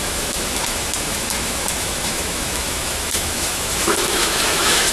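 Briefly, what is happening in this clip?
Handling noise from wrapping Teflon tape onto the threads of a small brass hose-barb fitting: scattered small clicks and rustles, with a snip of scissors cutting the tape.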